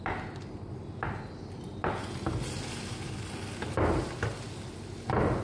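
A spatula knocks and scrapes against a glass baking dish while mashing and stirring baked feta and roasted cherry tomatoes, about six strokes, the loudest a little past three and a half seconds in and again near the end. A light sizzling hiss comes from the hot dish.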